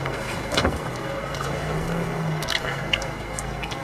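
Car engine and road noise heard from inside the cabin as the car creeps through a parking lot: a steady low rumble with a few faint clicks.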